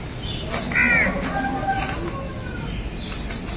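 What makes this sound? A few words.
crow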